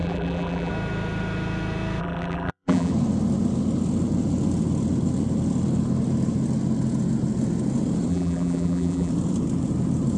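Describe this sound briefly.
A John Deere F932 front mower's engine running steadily at high speed with the machine standing still.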